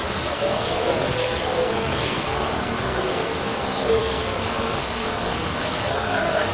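Alaskan Malamutes play-fighting: short, wavering whines and grumbling moans come on and off irregularly, with a steady high hiss behind them.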